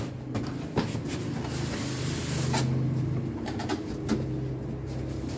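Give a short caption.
A cardboard box being lifted and slid off its styrofoam packing.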